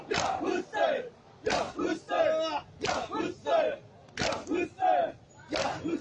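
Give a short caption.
A crowd of mourners performing matam.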